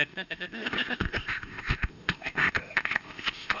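People laughing, with a run of short knocks and rubbing from the camera being moved against an inflatable vinyl river tube.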